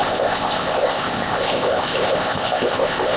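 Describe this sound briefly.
Water trickling and gurgling steadily, as from a small fountain or stream.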